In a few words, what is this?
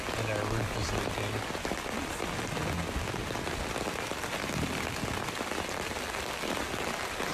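rain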